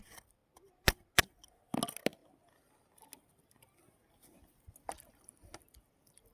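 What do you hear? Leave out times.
Thin metal rod prodding and scraping through wet sandy gravel, clicking sharply against pebbles in quick runs of ticks.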